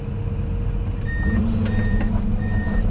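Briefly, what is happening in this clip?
Heavy diesel machinery running steadily.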